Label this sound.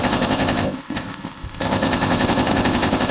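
sewing machine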